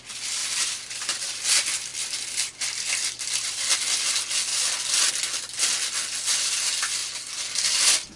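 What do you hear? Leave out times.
Clear plastic packaging crinkling and rustling in irregular bursts as it is handled and pulled open to unwrap a part.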